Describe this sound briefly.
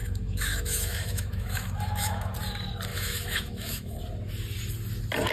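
Paper being handled and cut with scissors: irregular rustling, scraping and short snips.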